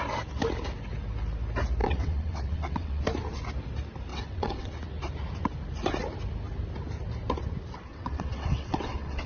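Tennis rally: racket strings striking the ball in sharp hits about every one and a half seconds, alternating louder and fainter as the ball goes back and forth between the two players.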